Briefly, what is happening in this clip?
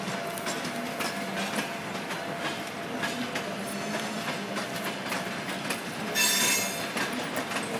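Passenger coaches of a locomotive-hauled train rolling past on station tracks, their steel wheels squealing against the rails.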